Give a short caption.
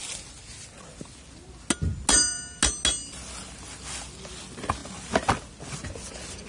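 Metal clicks and clinks from pliers working the spring of a petrol string trimmer's centrifugal clutch.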